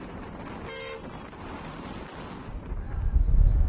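Road traffic noise with one short vehicle horn toot about a second in. From near three seconds, a loud low rumble of wind buffeting the microphone takes over.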